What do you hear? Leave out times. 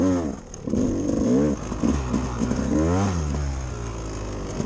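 Off-road motorcycle engine under way on a dirt trail, its pitch climbing and dropping over and over as the throttle is opened and closed.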